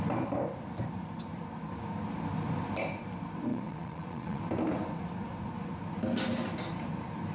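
A metal utensil clinking and knocking against cookware: single sharp strikes a second or two apart, then a quick run of clinks near the end.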